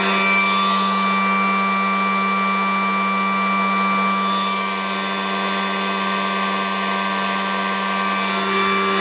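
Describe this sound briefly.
Fuji Paudal sample mill (fine pulverizer) switched on.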